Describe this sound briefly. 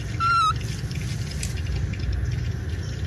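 Baby macaque giving three short, high coo calls.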